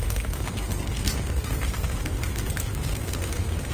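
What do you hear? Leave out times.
A crowd of field mice husking and chewing unhulled rice grains, a steady dense crackle of many tiny clicks, with a low hum underneath.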